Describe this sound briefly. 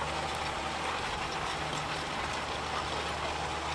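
John Deere 6150R tractor engine working steadily under load while pulling a reversible plough.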